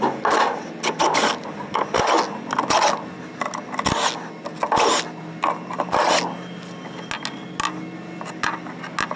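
Cordless driver backing screws out of a drywall panel, run in a series of short bursts with small clicks and scrapes of loosened screws between them.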